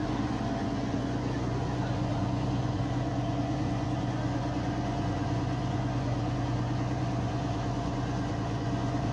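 Fishing boat's engine running steadily under way, an even, unchanging drone.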